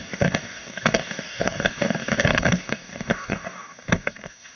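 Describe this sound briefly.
Mountain bike rattling and clattering down a rough gravel and dirt trail: rapid knocks and clicks from the bike over bumps.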